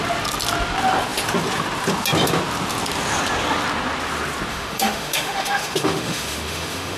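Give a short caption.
Eggs being cracked open one after another over a stainless steel mug: irregular sharp clinks and taps of shell against metal.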